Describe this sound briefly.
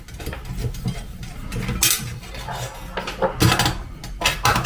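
Metal parts of a sheet-metal camp stove and its gas burner being handled and taken apart on a wooden tabletop.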